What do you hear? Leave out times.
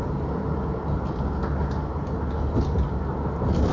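Steady low rumble of a car's tyres and engine heard from inside the cabin while driving over an uneven concrete road surface.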